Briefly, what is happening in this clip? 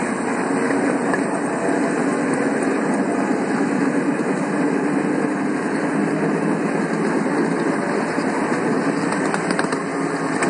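Ride-on scale model locomotive running steadily along its track: the even drone of its small engine and the rolling of the train, with a few faint clicks.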